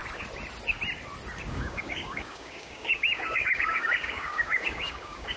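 A pack of African wild dogs twittering: many short, high, bird-like squeaky chirps come in quick clusters, with a brief lull about two seconds in. This is the excited chatter of a pack that has become active.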